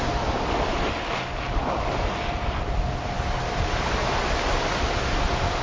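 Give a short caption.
Wind and sea rushing past a sailboat under way through choppy water, buffeting the microphone, with the boat's engine humming steadily underneath while motor-sailing.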